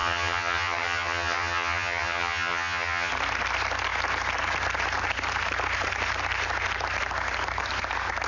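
A room full of people applauding, a dense, even clapping that holds steady throughout.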